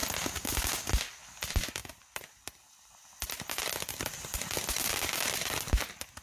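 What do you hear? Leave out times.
Nico 'Funky Monkey' firework fountain compound spraying crackling sparks: dense, fast crackle.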